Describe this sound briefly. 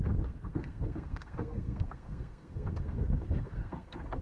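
Wind buffeting the microphone in an uneven low rumble on a small boat, with water lapping at the hull and scattered small knocks and clicks.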